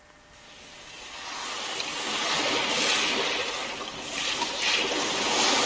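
Recorded sea waves and wind, fading in and then swelling in slow surges.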